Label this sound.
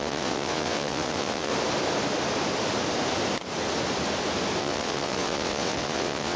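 stream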